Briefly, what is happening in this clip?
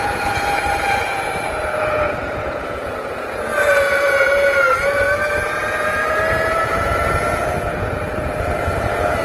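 Electric mountainboard's motors whining as it rides, over a steady rumble of tyres and wind.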